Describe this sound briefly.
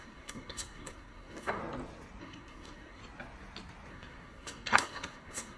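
Chopsticks clicking and tapping against porcelain plates and bowls at irregular intervals.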